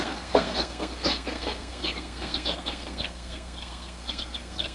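Small birds chirping faintly: a string of quick, short falling chirps, several a second, fading away near the end. A few soft knocks or rustles come in the first couple of seconds.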